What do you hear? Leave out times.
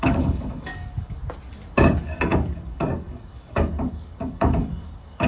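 Irregular clunks and knocks, about a dozen in all, as a rear axle shaft with its new wheel-bearing hub is slid into the axle housing and seated against the housing flange.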